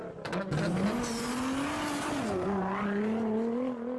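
Sports car engine revving, its pitch climbing, dropping briefly about two and a half seconds in, then climbing again. A few sharp clicks sound near the start.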